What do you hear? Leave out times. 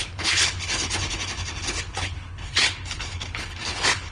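Hand sanding along the edges of a painted leaf cutout: a series of irregular short rasping strokes, distressing the white paint for a rustic look.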